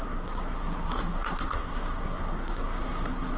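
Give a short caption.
Computer keyboard keystrokes and clicks, about fifteen, sparse and irregularly spaced, over a steady low hum and hiss.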